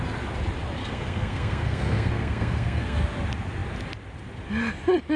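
Steady low rumble for about four seconds. Then it drops, and a person's voice makes a few short sounds about four and a half seconds in.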